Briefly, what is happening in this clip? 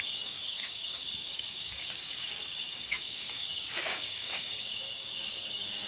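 Night chorus of crickets and other insects.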